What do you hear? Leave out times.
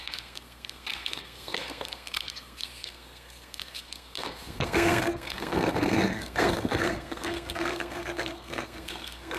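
Clear plastic film crinkling and being snipped with scissors as the excess is trimmed, in a run of short crackles.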